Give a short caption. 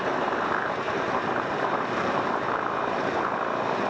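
Handheld electric cutter cutting through thin aluminium sheet.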